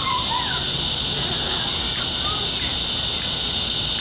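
Steady high-pitched chorus of insects such as crickets on a summer evening, with four light clicks spaced about half a second or more apart in the second half.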